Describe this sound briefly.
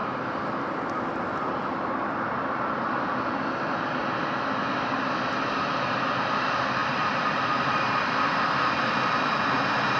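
Boeing 777F freighter's GE90 turbofan engines running at taxi power: a steady rushing noise with a high whine, growing louder as the jet taxis closer.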